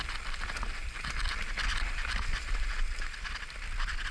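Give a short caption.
Mountain bike descending a dirt forest singletrack: tyres crunching over dirt, leaves and stones, with many sharp rattles and knocks from the bike over bumps and a steady low rumble of wind and vibration.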